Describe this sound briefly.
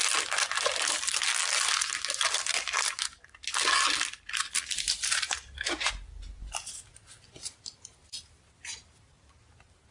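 Clear plastic sticker-pack sleeves and sticker sheets crinkling and rustling as hands sort through them.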